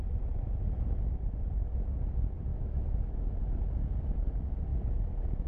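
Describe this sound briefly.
Yamaha Tracer 9 GT's three-cylinder engine running steadily at a constant road speed, mixed with wind noise on the microphone.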